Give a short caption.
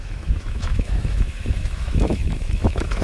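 Mountain bike descending dirt singletrack at speed: wind buffeting the camera microphone as a constant low rumble.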